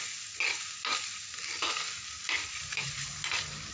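A wooden spatula stirs and scrapes split moong dal that is being dry-roasted, with no oil, in a metal frying pan. About six sharp scrapes come at uneven intervals, half a second to a second apart, over a steady rasp of the dry grains.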